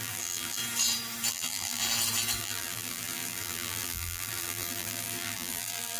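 Small electric rotary tool running with a steady hum, with quick clicking and rattling from about half a second to two and a half seconds in as it and the aluminium chainsaw cylinder are handled.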